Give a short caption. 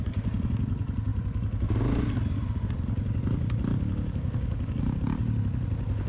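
Single-cylinder dirt bike engine running at low trail speed, with several brief louder surges and clatter and knocks from the bike working over rough ground.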